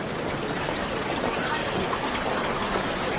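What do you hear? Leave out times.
Steady wash of running water, with faint voices in the background.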